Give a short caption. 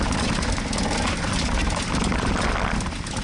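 Jeep Wrangler's engine running as it drives along a rough, overgrown dirt track, with frequent knocks and rattles over the bumps.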